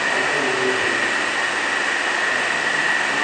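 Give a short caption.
Steady hiss with a constant high-pitched whine, under a faint murmur of voices, with a few light clicks.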